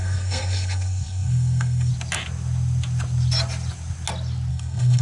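Small plastic clicks and scrapes as a flat-blade screwdriver prises the locking tabs on the ignition coil connectors of a Ford Focus 1.0 EcoBoost engine to free the wiring plugs. The sharpest click comes a little past three and a half seconds in, over a steady low hum.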